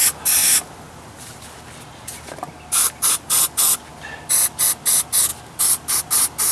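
Ant spray hissing out in bursts: two longer sprays at the start, then after a short pause a run of quick short puffs, about three a second, from around two and a half seconds in.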